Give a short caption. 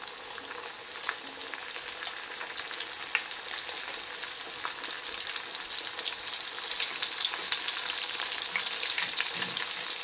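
Breaded onion rings deep-frying in hot oil.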